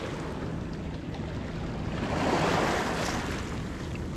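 Small waves washing against a gravel riverbank, with wind rumbling on the microphone; the wash swells once a couple of seconds in.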